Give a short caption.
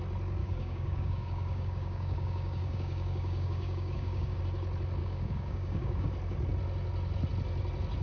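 JCB 3DX Xtra backhoe loader's diesel engine running steadily with a low, even drone, as the machine pushes large boulders with its front loader bucket.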